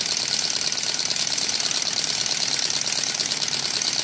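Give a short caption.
Small alcohol-fired model Stirling engine with a helicopter rotor running, its mechanism giving a steady, fast, even clatter. The maker thinks its burner is running out of alcohol.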